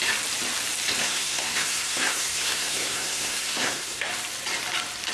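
Dried red chillies, small onions and crushed garlic sizzling in groundnut oil in an earthen clay pot, with a metal spoon scraping through them in repeated stirring strokes.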